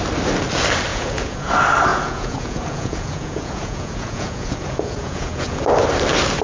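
Felt-tip marker squeaking on a whiteboard in short strokes as lines and letters are drawn. There is a brief higher squeal about one and a half seconds in and two sharper squeaks near the end.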